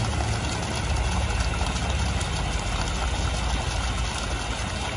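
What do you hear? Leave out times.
Garden fountain jets splashing into a pool.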